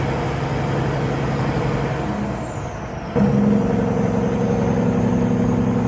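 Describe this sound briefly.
Caterpillar diesel of a Peterbilt 389 semi truck pulling under power with a high turbo whine.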